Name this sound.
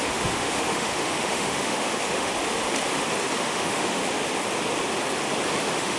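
stream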